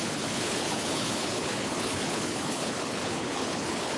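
Steady, even rushing noise of a railway station platform with a train standing at it, with no distinct events.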